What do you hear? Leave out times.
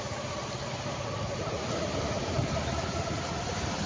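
Cars driving through a flooded road, their engines rising slowly in pitch a few times over a steady rush of water and wind.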